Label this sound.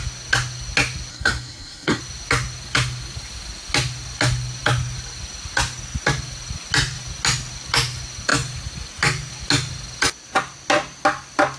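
machete chopping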